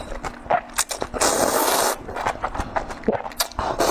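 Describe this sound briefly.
Close, loud eating sounds of black bean noodles.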